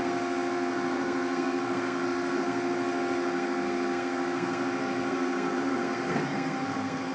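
Steady hum of a steel coil loading car and uncoiler, several steady tones over a hiss. One tone cuts off about six seconds in.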